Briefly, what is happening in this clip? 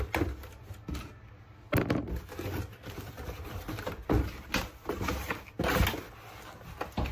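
Cardboard box being broken down by hand: irregular thumps, knocks and scrapes as its flaps are pulled open and the box is folded flat.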